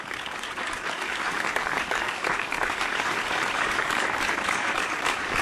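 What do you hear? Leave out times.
A crowd applauding, many hands clapping densely.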